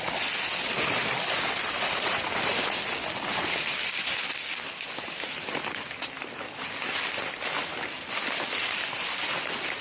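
Dry grass rustling and crackling and a plastic protective suit crinkling as hands push into a grass clump, with scattered sharp snaps of stems.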